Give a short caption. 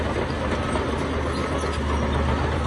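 Heavy diesel earthmoving machinery running steadily under load.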